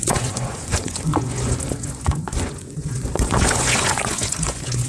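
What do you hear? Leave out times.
Hands crumbling dry grey dirt into wet paste in a plastic basin and squeezing the wet mud: irregular crumbly crackles and clicks mixed with soft squelches and slops. A low hum runs underneath.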